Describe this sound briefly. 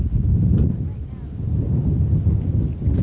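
Wind buffeting the camcorder microphone, an uneven gusty low rumble.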